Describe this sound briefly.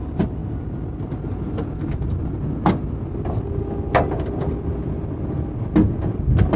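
Cable plugs being pulled from the connectors on the underside of a Daktronics DMP-4060 display player.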